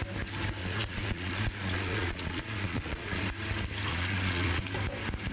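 Sliced onions crackling and sizzling as they are scraped off a plastic cutting board into hot oil in a stainless steel pot, over a steady low hum.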